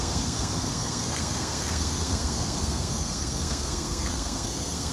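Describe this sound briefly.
Steady hiss of heavy rain.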